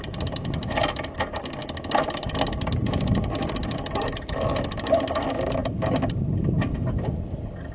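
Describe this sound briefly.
Wind rushing over the microphone and water washing along a sailing yacht's hull under way, rising and falling, with scattered sharp clicks and knocks.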